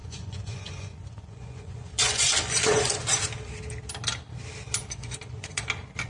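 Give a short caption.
Pliers scraping and clicking on the metal nut of a braided hose as it is tightened onto a chrome angle valve.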